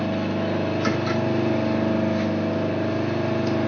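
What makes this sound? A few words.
paper wheel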